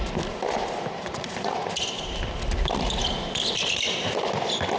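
Tennis ball being struck by rackets and bouncing on an indoor hard court during a rally: sharp hits about every half-second to second, with short shoe squeaks and an arena crowd in the background.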